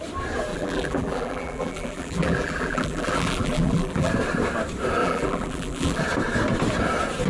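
A few sharp knocks and clicks from gloved hands handling the cables and power cord behind a floor-standing air conditioner.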